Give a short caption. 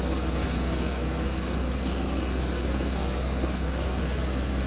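Hydraulic excavator's diesel engine running steadily, a constant low hum with no change in pitch or level.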